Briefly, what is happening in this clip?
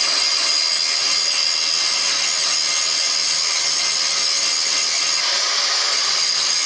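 Angle grinder grinding a high-carbon steel file blank, a steady loud grinding hiss and whine.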